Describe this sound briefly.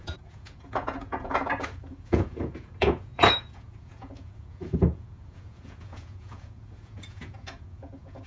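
Hand tools and metal drill-press parts clinking, tapping and rattling during disassembly.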